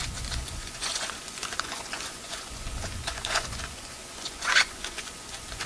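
Foil trading-card pack wrapper crinkling and tearing as it is ripped open, faint, with a louder crackle about five seconds in.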